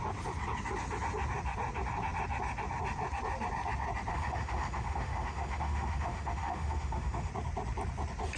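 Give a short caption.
Dogo Argentino dog panting rapidly and steadily with its mouth open, in quick regular breaths.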